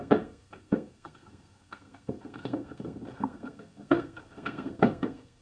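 Clicks and knocks of hard plastic parts of a Hurom Chef GH horizontal slow juicer being taken apart by hand to remove its strainer, a string of separate knocks with the loudest few near the end.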